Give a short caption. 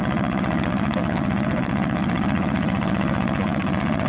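A hand tractor's single-cylinder diesel engine running steadily as it ploughs a flooded rice paddy.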